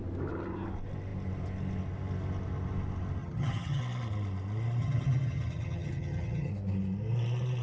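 Ferrari F12 Novitec N-Largo S's V12, breathing through an iPE exhaust, running at a steady idle. About three and a half seconds in it is lightly revved, and the pitch rises twice before settling back.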